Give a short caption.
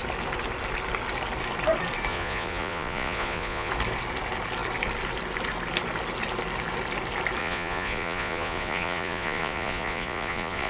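Fish steaks simmering in sauce in an uncovered pan: a steady sizzle and bubbling, with a few light clicks.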